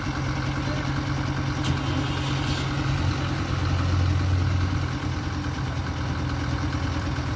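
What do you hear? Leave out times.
Diesel engine of a heavily loaded Ashok Leyland lorry running at low revs.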